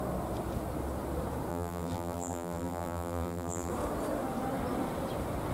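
Classic electromechanical level-crossing bell ringing rapidly and without a break, warning that a train is coming. A small bird chirps a few times over it.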